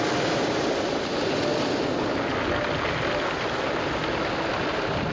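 Waves washing in and out over a beach of round, smooth pebbles: a steady rush of surf with the stones rattling as the water works between them.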